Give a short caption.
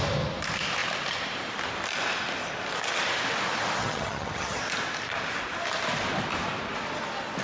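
Ice hockey play.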